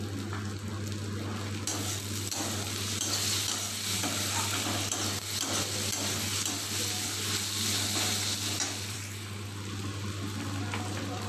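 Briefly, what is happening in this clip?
Chopped onions and tomatoes sizzling in hot oil in a metal kadai, stirred and scraped with a metal spatula.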